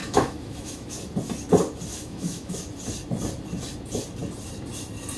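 Scattered light knocks and soft scraping from mixing a minced-garlic, parsley, pepper and butter seasoning in a small bowl. The clearest knocks come near the start and about one and a half seconds in.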